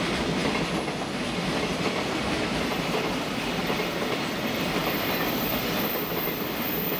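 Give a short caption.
Freight trains passing over slab track: a continuous rumble with the rhythmic clatter of wheels over the slab-track rail joints.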